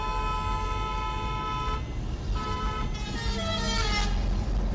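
A vehicle horn honks for about two seconds, gives a short toot, then sounds again, its pitch falling. Underneath is the low, steady road rumble heard inside a moving car.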